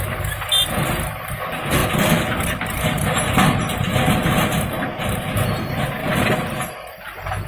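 Diesel engines of a JCB 3DX backhoe loader and tractors running steadily as the backhoe swings its loaded arm and empties earth into a trolley.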